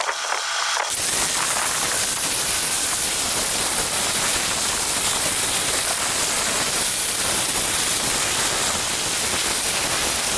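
Angle grinder fitted with a wire cup brush scouring rust off the underside of a steel rail, a steady rough noise. It cuts off abruptly near the end.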